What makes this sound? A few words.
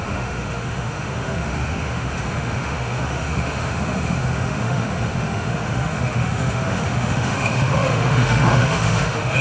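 excavator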